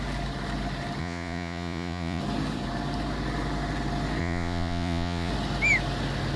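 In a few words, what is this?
diesel engine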